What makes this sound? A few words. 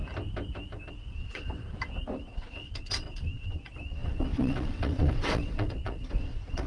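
rifle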